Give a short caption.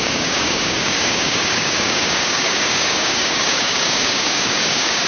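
Swollen river in flood pouring over a weir and churning into white water below: a steady, unbroken rush of turbulent water.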